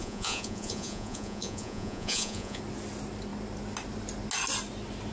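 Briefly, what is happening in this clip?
Metal fork and spoon clinking and scraping against a ceramic plate as rice is scooped up, in scattered irregular clicks.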